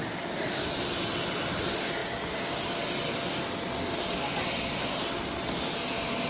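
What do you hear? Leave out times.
Canister vacuum cleaner running with a steady motor whine and rushing air.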